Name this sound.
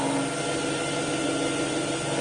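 milling spindle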